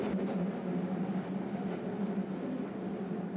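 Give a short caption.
Kintetsu electric commuter train pulling away and gathering speed, heard from the front cab end.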